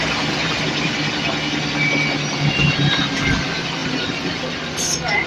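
Inside a Scania L94UB single-deck bus: the diesel engine runs with a steady low hum under a constant background of cabin noise, easing slightly quieter toward the end.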